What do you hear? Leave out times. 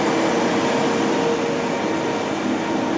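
Terex T560 truck crane's engine running at raised revs to drive the hydraulics while the outrigger jacks are raised. The revs dip and climb back several times, with a few short low thumps.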